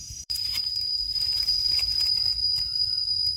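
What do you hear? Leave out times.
Insects in the forest making a steady, high-pitched drone.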